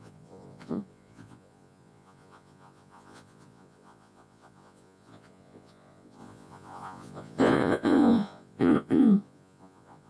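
A woman coughing, four loud coughs in two close pairs about two-thirds of the way in, over faint rustling of fingers on paper.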